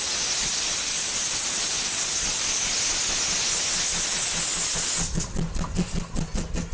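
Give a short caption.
Steam tank locomotive blowing off a long, loud, steady hiss of steam from low at the cylinders, typical of open cylinder drain cocks.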